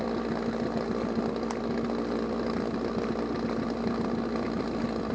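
A portable fire pump's small engine running steadily at a constant speed.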